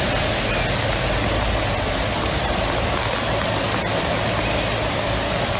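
Steady rushing of a swollen, flooding river, with rain falling.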